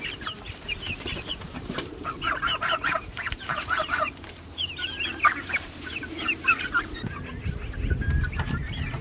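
Chickens and a young goose calling while they peck at fresh greens: a run of quick, high, chirping calls, then a thinner wavering call from about five and a half seconds in. A low rumble comes in near the end.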